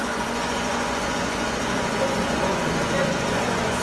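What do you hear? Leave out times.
A steady machine hum with a constant low drone and background noise.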